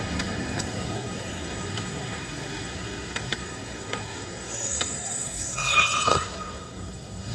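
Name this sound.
vehicle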